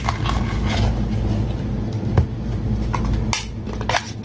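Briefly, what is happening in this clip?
A glass jar of sauced crayfish tails opened by its wire-clasp lid and emptied onto a serving tray: scattered clicks and knocks of the lid and glass, with the tails tumbling and slapping wetly out onto the tray, over a low steady hum.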